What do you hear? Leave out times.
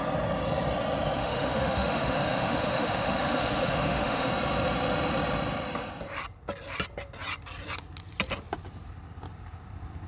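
Water poured from a plastic bottle into a stainless steel pot, its pitch rising as the pot fills.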